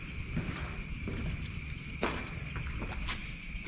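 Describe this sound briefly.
Night insects and crickets chirping: a steady high trill.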